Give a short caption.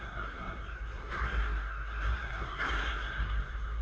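Squash ball struck by a racket and knocking against the court walls.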